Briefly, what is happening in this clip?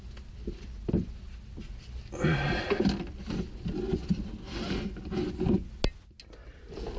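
Handling noises of someone working under a car's dash and moving about: rustling, light scrapes and knocks.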